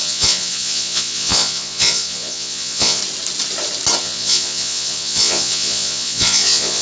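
Vegetables sizzling as they are stir-fried in a metal kadhai, with a metal spatula scraping and knocking against the pan at irregular intervals, about once or twice a second. The vegetables are being sautéed briefly to cook off their rawness.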